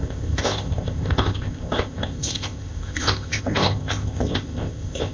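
A person chewing a mouthful of pepperoni and bacon pizza: an irregular run of short, wet mouth clicks and small crunches.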